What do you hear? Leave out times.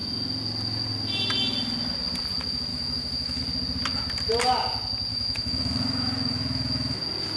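The indoor fan motor of a Funiki air conditioner runs on the test bench with a low, steady hum.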